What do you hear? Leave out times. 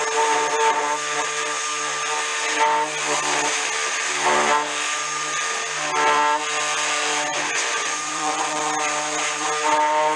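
Random orbital sander running steadily, its pad sanding the painted face of a steel tool box drawer.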